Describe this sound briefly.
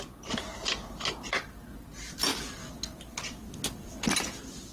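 Irregular clicks, knocks and clinks of metal hand tools and small parts as a butane brush cutter's carburetor is taken apart.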